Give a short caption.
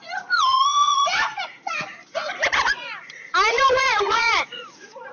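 Girls' voices squealing and shrieking.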